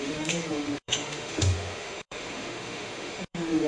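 Letter beads clicking against a compartmented plastic bead box as they are picked out: a few sharp plastic ticks about half a second and one and a half seconds in, the later one with a low thump. A low voice is heard at the start and again near the end, and the sound briefly drops out about every second.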